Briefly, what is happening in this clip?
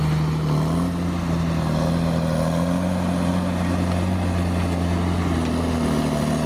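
Tigercat 635D skidder's diesel engine working close by.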